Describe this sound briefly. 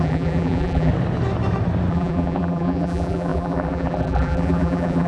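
Heavy trucks' diesel engines pulling away one after another, the first a Scania V8 tractor unit, with engine pitch rising in steps as they accelerate through the gears.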